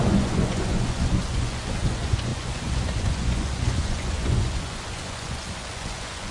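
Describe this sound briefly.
Heavy rain pouring down on a paved street.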